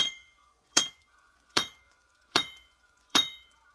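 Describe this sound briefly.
Blacksmith's hand hammer striking hot steel, a railroad spike being forged into a knife, on an anvil.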